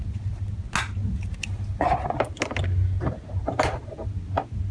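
Sharp plastic clicks and light rattling from handling clear refillable ink cartridges and their small plastic chip holders: a loud click about a second in, another near four seconds, and softer clicks between.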